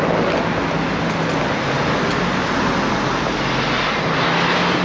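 Steady rushing noise of travel along a concrete sidewalk, with a low droning hum underneath, swelling slightly about three and a half seconds in.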